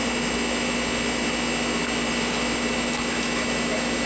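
Low steady hum over a faint even hiss: background room tone, with a couple of very faint ticks.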